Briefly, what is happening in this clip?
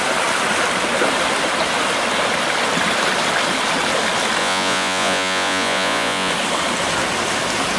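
Rain-swollen rainforest creek running over rocks: a steady rush of flowing water.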